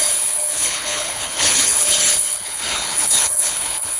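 Gantry of a large CNC router with a 12-metre bed travelling along its rails, a continuous mechanical running noise that swells and dips, with a faint steady whine.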